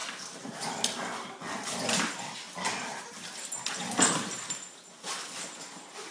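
Two dogs play-wrestling, a Labrador retriever and a Chesapeake Bay retriever puppy, with irregular growls and snarls. The loudest bursts come about two and four seconds in, over scuffling on the dog bed.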